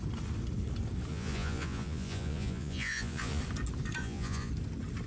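Small clicks and rattles as a gas canister is handled and fitted into a portable camping stove, with one brief, sharp sound about three seconds in as the canister is pushed into place.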